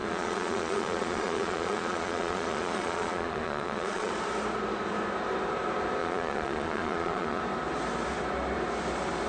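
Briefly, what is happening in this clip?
Steady hum of running machinery, with several steady tones in it. Stretches of hiss come and go on top.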